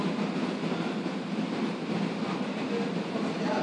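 Steady rumbling background noise with no clear pitch, its weight in the low range, like a machine running in the room.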